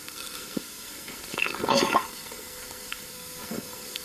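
A person gulping a drink from a large glass, with a loud burst of swallowing about halfway through and a few faint clicks around it.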